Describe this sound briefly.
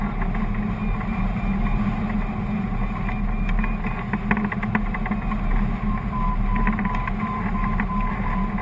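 Airflow rushing over a hang glider and its mounted camera in flight: a steady low rumble and buffeting.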